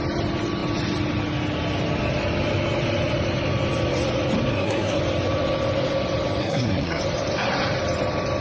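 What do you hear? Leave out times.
A mini spray dryer's machinery runs with a steady hum and a constant whine, with a few light knocks and clinks now and then.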